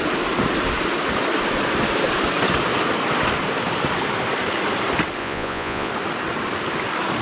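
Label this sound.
stream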